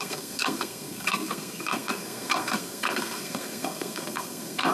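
Fine-cutting hand snips cutting a circle out of thin sheet steel: a sharp snip with each squeeze of the handles, roughly every half second to second, pausing briefly before the loudest snip near the end.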